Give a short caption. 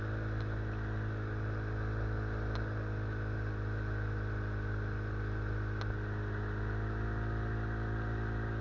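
Outboard motor driving an inflatable boat upriver, running at a steady pitch that shifts slightly a few times.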